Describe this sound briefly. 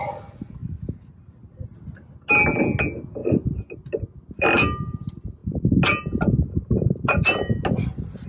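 Steel disc brake rotor and wheel adapter being handled and fitted onto a front hub: irregular metal clinks and clangs, a few of them ringing briefly.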